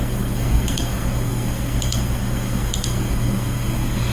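Computer mouse clicking, about four crisp single clicks roughly a second apart, as points are placed with a drawing program's pen tool, over a faint steady low hum.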